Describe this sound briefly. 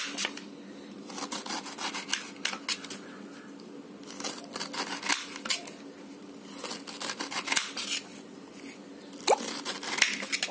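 A kitchen knife cutting the tough skin off a whole pineapple: short, irregular crunching and rasping strokes as the blade slices down through the rind.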